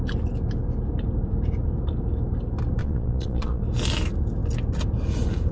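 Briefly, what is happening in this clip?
A person chewing and biting into birria tacos dipped in consommé, with scattered short crunches and crackles over a steady low hum.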